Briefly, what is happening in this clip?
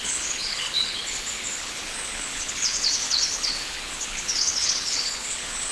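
Weaver birds chattering: a busy run of short chirps and buzzy, sizzling trills that come in quick spells with short pauses between them, over a soft steady hiss.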